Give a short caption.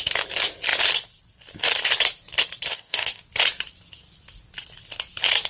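A plastic Pyraminx puzzle being turned rapidly by hand: runs of quick plastic clicks and rattles with short pauses between them.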